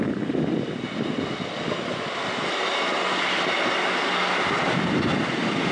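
Class 158 diesel multiple unit passing at speed: a steady drone of engine and wheels that builds as it goes by, loudest about five seconds in. Wind gusts on the microphone in the first couple of seconds.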